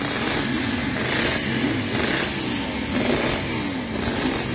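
Vintage Suzuki racing motorcycle's engine being blipped on the throttle, its pitch rising and falling again and again.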